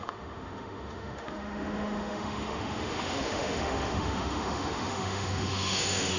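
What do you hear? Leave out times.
A motor vehicle's engine and tyres passing on the road.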